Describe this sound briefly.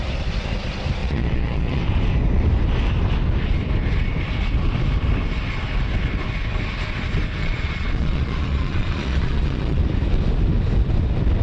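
Turbofan engines of A-10 Thunderbolt II jets running: a steady, loud jet noise with a high whine, which changes abruptly several times.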